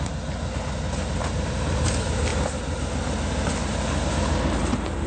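Engine of a loader tractor running steadily, a low, even rumble.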